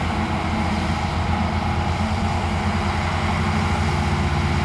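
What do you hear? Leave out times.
Heavy earthmoving machine's diesel engine running steadily.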